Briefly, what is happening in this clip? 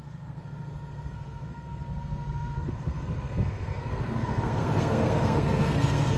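Train approaching and passing close by at speed.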